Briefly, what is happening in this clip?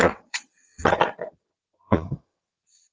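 Heavy-duty cable cutter biting through number 6 copper jumper-cable wire.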